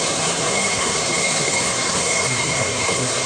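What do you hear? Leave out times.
CNC flatbed cardboard cutter running while it cuts 2 mm E-flute corrugated sheet: a steady rushing air noise.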